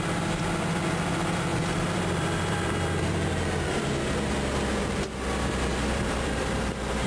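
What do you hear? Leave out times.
International Harvester 1066 tractor's six-cylinder diesel engine running.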